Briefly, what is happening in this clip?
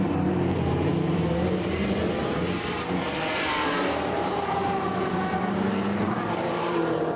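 Several race cars' engines running on a circuit, revving up and down through the gears in overlapping, rising and falling pitches.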